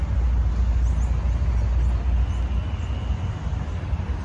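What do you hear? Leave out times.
Outdoor ambience dominated by a fluctuating low rumble of wind buffeting the microphone, with faint high chirps scattered through it.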